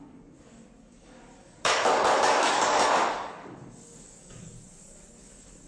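Chalkboard duster being handled: a sudden loud burst of rapid knocks and scraping starts about two seconds in and lasts just over a second, then only faint rubbing remains.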